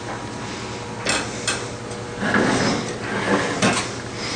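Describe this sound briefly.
Scattered light clicks and taps of computer hardware being handled on a wooden tabletop: a server motherboard and its expansion cards moved by hand.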